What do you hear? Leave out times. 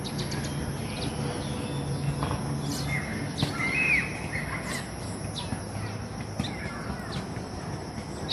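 Scattered short bird chirps over a steady, high-pitched insect drone in the treetops.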